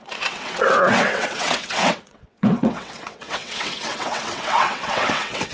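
Duct tape being pulled and torn off a parcel, then bubble wrap crinkling and rustling as it is unwrapped by hand.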